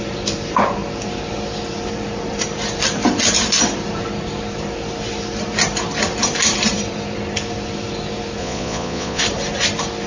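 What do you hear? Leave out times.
Scattered clicks, taps and scrapes of a knife and chicken pieces against a steel tray as a whole chicken is gutted and cut up by hand, over a faint steady hum.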